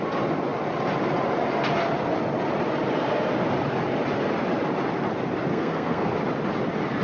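Elevated subway train running along its tracks: a steady, loud rush of wheels on rail with a faint high tone running through it, and a brief higher screech about two seconds in and again near the end.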